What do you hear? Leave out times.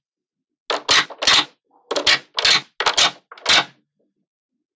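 Small magnetic balls clicking sharply as they snap onto a block of magnet balls, in quick pairs and small clusters.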